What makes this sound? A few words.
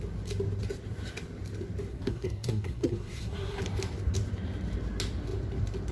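burning paper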